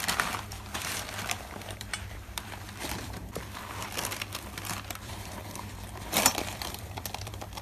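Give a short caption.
A clear plastic bag crinkling and rustling as it is handled and opened.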